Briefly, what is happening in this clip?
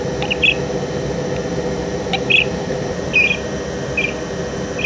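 Common crane chick peeping as it hatches from its egg.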